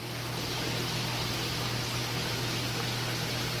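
Steady rushing of water circulating through a saltwater aquarium's plumbing, with a steady low hum underneath. A man's voice starts speaking right at the end.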